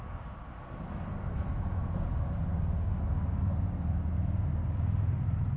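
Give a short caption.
Freeway traffic running close by.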